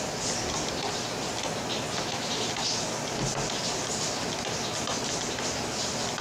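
Light, irregular clicks and taps of a stylus on a tablet while handwriting, over a steady faint hiss.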